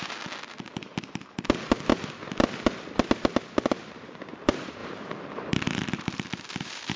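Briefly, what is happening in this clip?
Zoomka/MC Fireworks 235-shot consumer fireworks cake firing a continuous barrage: shells launching and bursting in quick succession, with rapid clusters of sharp reports.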